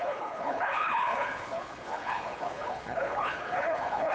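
Hunting dogs yelping and baying in short, high cries that rise and fall in pitch, some overlapping: a pack giving tongue on the trail of a wild boar.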